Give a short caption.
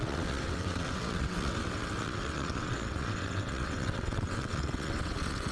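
Loud, steady wind rush over the microphone and a small engine running at speed on a moving motorcycle.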